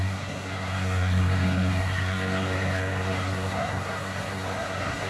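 Rice combine harvester's engine running under load as the machine crawls on its tracks through deep paddy mud, getting louder about half a second in and easing a little a few seconds later.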